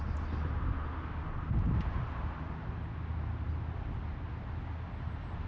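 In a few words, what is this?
wind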